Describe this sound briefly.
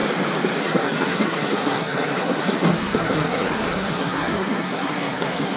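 Fast mountain stream rushing over boulders, a steady noise of white water.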